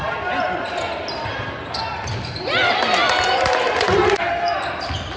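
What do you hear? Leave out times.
Basketball game in a gym: the ball bouncing on the hardwood court during play, with shouting voices from players and spectators echoing in the hall.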